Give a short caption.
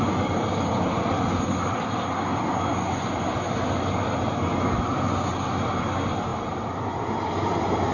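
Turboprop engines of an ATR 72-600 airliner running steadily on the ground.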